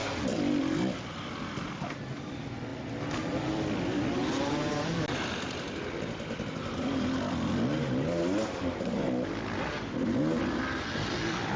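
Dirt bike engines revving hard and unevenly, the pitch rising and falling again and again as a rider works the throttle to claw a stuck bike up a steep, slippery slope.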